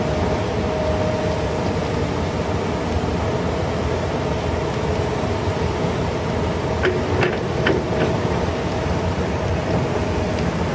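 Komatsu six-cylinder turbo diesel engine of a 2003 Komatsu PC200LC-7 excavator running steadily. A few light clicks come about three-quarters of the way in.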